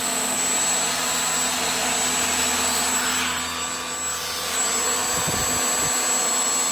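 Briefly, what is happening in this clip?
Brushless motor of a homemade RC airboat spinning its ducted propeller: a high steady whine over rushing air. It revs up and down in about five short bursts.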